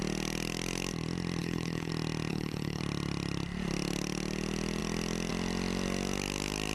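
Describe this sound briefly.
Honda Monkey 125's single-cylinder four-stroke engine under way.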